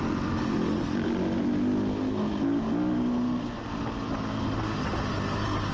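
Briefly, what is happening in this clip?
KTM dirt bike engine heard from the rider's seat, its pitch rising and falling as the rider revs it and changes gear on the road, with a steady low rush of wind on the microphone.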